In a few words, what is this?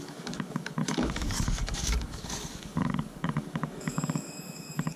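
multimeter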